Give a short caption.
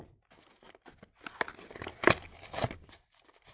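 Cardboard soap packaging and paper wrappers being torn open by hand, in bouts of ripping and crinkling.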